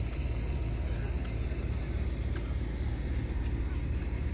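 Wind buffeting the microphone: a steady, fluttering low rumble over the hiss of open air, with a few faint ticks.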